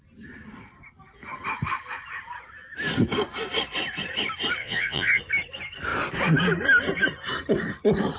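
A person laughing under their breath in quick short snickers, starting softly and growing louder and more frequent toward the end.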